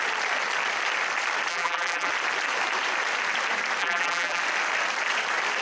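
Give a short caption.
An audience applauding steadily and loudly throughout, a long, unbroken round of clapping.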